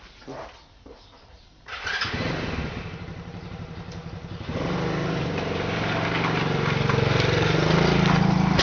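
The 110cc Chinese kids' ATV's small single-cylinder four-stroke engine starts about one and a half seconds in and runs, then gets louder about four and a half seconds in as the quad is ridden off under throttle.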